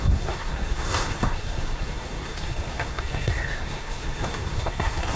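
Scattered light knocks, taps and rustles of objects being handled on a desk, over a steady low hum.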